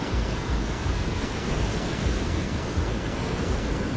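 Wind buffeting the microphone in uneven low gusts over a steady wash of ocean surf breaking on a sandy beach.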